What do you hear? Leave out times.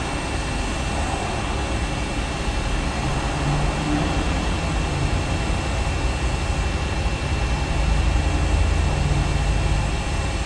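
Hot air rework gun blowing steadily onto a circuit board: a constant rush of air with a thin, unchanging high whine, as it heats the solder to lift off a capacitor.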